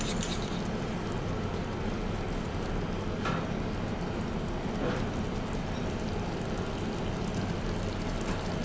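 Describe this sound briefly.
Sugar syrup boiling hard in a stainless steel saucepan on an induction hob, a steady bubbling hiss, as it cooks toward 121 °C for Italian meringue.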